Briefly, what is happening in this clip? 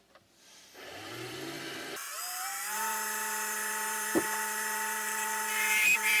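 Wood lathe switched on, its motor spinning up with a rising whine and settling to a steady hum as a red oak handle turns on a mandrel.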